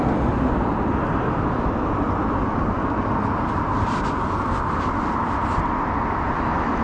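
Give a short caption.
Road traffic noise.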